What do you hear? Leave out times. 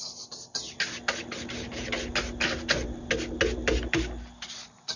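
Paintbrush mixing thick paint on a paper-plate palette.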